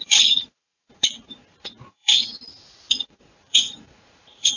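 Six short, sharp clicks, roughly a second apart, with quiet in between.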